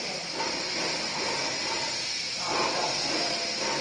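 A brown combination (zebra) blind being opened by pulling its bead chain, heard over a steady hiss.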